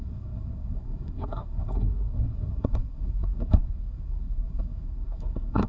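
Dash-cam cabin audio of a car in traffic: a steady low rumble, a few muffled words about a second in, and several sharp knocks, the loudest a little before three and a half seconds in and a cluster near the end.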